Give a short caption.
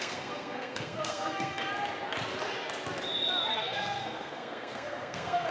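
Volleyball play in a gym: the ball being hit and bouncing on the hardwood, with raised voices calling out. Everything echoes in the large hall.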